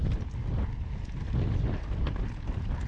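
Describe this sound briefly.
Wind rushing over the microphone as an Evil Wreckoning mountain bike runs fast down a loose gravel track, with tyres crunching on the stones and the bike rattling and knocking over bumps.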